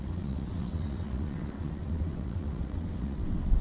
Bird Table, Cloughinnea Road, Forkhill, South Armagh. World Listening Day. WLD
Newry and Mourne, UK, 9 March